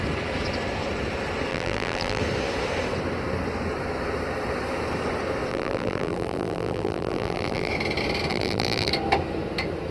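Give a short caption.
Fendt Vario tractor's diesel engine running steadily under load as it pulls a tined cultivator through stubble.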